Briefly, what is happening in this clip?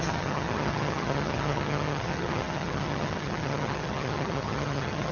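Steady outdoor background rumble and hiss with no clear birdsong, in the manner of wind and distant traffic.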